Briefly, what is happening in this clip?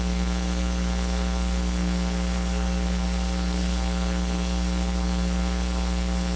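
Steady electrical mains hum and buzz with many evenly spaced overtones over a faint hiss, unchanging.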